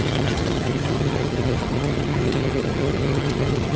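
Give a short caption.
Black coffee pouring in a steady stream from a dispenser spout into a paper cup, over a steady low hum.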